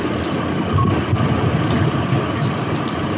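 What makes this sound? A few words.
dog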